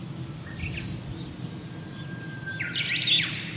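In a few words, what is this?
kingfisher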